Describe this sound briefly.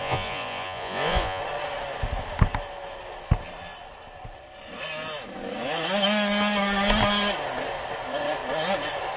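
Suzuki RM85's 85 cc single-cylinder two-stroke engine revving up and down as the motocross bike is ridden over rough dirt.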